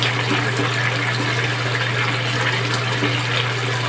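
Jackfruit in coconut milk simmering and bubbling steadily in a metal pan as the sauce cooks down, stirred with a wooden spatula, over a steady low hum.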